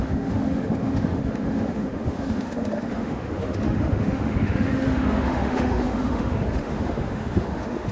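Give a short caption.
Wind rushing and buffeting over the microphone of a rider pedalling a bicycle at speed.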